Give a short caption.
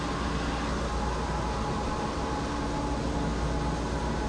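Water from a commercial pre-rinse spray hose hissing against dishes and pans, stopping and starting several times, with dishware knocking now and then.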